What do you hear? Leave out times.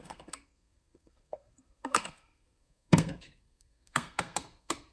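Egg frying in a nonstick pan.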